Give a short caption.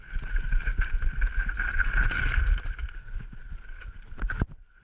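Mountain bike riding down a rough gravel trail, heard close up: wind rushing over the microphone, tyres crunching on gravel, and the bike knocking and rattling over bumps, with a steady high whine underneath.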